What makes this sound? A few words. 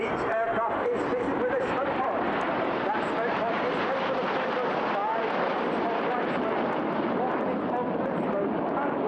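jet aircraft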